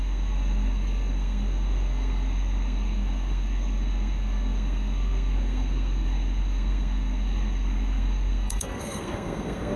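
Steady low motor hum with an even hiss in a bathtub room. About eight and a half seconds in, two sharp clicks; the hum stops and quieter room sound with faint clatter follows.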